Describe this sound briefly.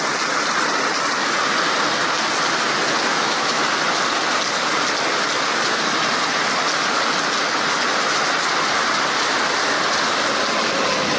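Heavy rain pouring down while an electric locomotive hauling a container freight train rolls past, the rain and the passing wagons making one steady rushing noise.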